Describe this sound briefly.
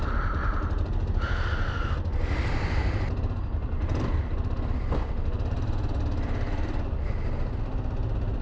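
Chinese motorcycle's engine running at idle just after a cold start, being warmed up, steady throughout.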